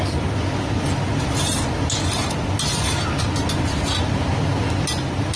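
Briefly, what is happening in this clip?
Metal spatula scraping and tapping on a flat stainless steel griddle as eggs fry on it, in scattered short clicks over a steady low background hum.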